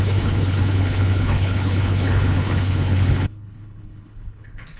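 Toyota Tacoma pickup engine idling with a steady hum, cutting off abruptly about three and a half seconds in. After that it is much quieter, with a single click near the end.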